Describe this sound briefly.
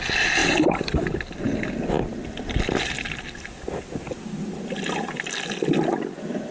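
Underwater sound heard through a camera housing: water rushing and gurgling in uneven swells, with scattered sharp clicks and knocks.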